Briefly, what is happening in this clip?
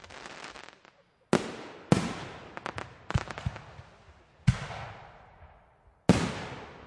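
Aerial firework shells bursting: about a dozen sharp bangs, each trailing off in an echo, with a hissing crackle between some of them.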